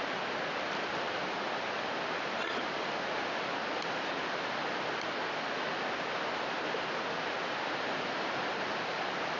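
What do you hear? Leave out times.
Steady rush of the Umpqua River running high.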